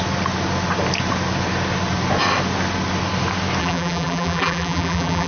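Knife and fork cutting a pancake on a plate, with small faint clicks of the cutlery. One short noisy burst comes about halfway through, and a single sharp click near the end, over a steady low hum.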